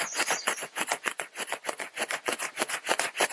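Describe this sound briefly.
Saw teeth on the spine of a Tracker knife rasping back and forth across a green-wood stick, cutting a notch for paracord.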